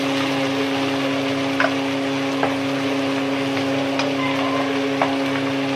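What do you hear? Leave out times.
Sliced onions and ginger-garlic paste sizzling in hot oil in a kadai, with a few sharp taps of a spatula against the pan. A steady hum runs underneath.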